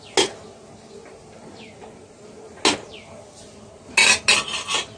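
Utensils knocking against dishes while food is served: two sharp knocks about two and a half seconds apart, then a quick run of clatter near the end. Faint birds chirp in the background.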